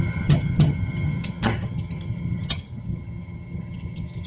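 Knife cutting through a crisp, unripe green mango, about six sharp cuts in the first three seconds, then quieter, over a steady low hum.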